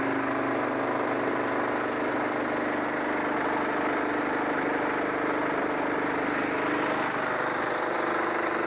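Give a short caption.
Semi-automatic brick-making machine running.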